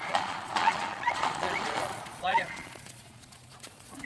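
Dog yipping and barking: a few short rising yips in the first two seconds, then a sharper bark about two and a half seconds in.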